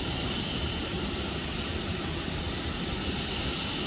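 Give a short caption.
Steady jet-aircraft noise across an airport apron, a continuous rumble with a whine that swells and fades.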